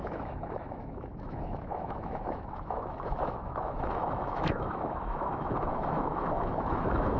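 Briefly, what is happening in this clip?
Water sloshing and splashing as a surfer paddles a surfboard, arms stroking through the water, with wind buffeting the microphone.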